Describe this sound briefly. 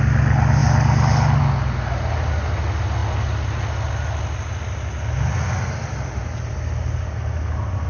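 Pickup truck engine running under load as the truck plows snow with its front blade, with the rush and scrape of the blade pushing snow across the pavement.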